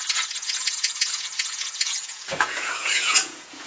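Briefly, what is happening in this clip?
A bicycle wheel being handled and pumped up with a restored vintage Graco hand pump.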